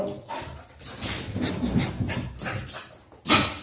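A dog panting in quick, repeated breaths, with a sudden louder burst of noise about three and a half seconds in.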